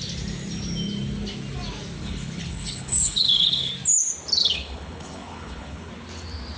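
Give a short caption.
Several birds chirping and calling.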